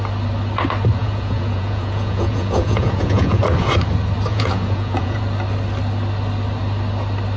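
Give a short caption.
Scattered sharp clicks and knocks of a knife cutting a lemon in half.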